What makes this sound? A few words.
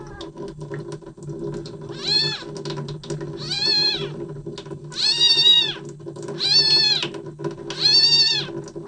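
kitten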